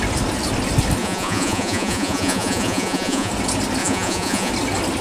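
Steady trickle and splash of water from a running aquarium filter, with a soft knock about a second in.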